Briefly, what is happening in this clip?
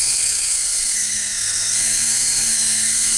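Small indoor RC toy helicopter with twin stacked rotors.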